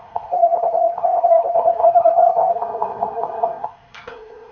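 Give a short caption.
Morse code (CW) tones from a homebuilt 30-metre amateur radio transceiver.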